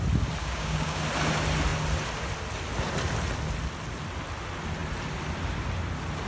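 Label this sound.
sea waves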